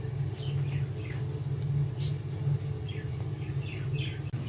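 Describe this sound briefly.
Birds chirping in quick short notes over a steady low hum, with a couple of sharp clicks.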